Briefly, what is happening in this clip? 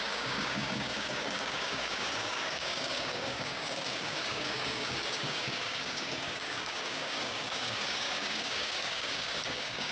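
Model BR Britannia Class steam locomotive and its coaches running along a model railway track.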